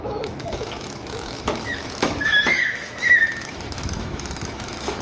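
Hard plastic toys clicking and knocking on a tiled floor, with a few short high squeaks in the middle.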